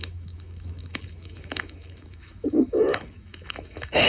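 A black kitten chewing and licking at a plastic squeeze tube of cream cat treat: faint crunching and crinkling clicks of teeth on the tube. About three seconds in come two short low growls, the kitten guarding the treat. A louder breathy rush follows near the end.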